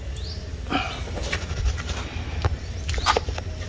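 A faint animal call about a second in, over a low, steady background, with a few faint clicks later.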